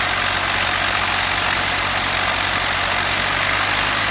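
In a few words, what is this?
tractor engine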